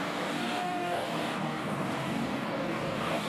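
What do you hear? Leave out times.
Several banger racing car engines revving and running together, their pitches rising and falling as the cars accelerate and lift off, over steady tyre and track noise.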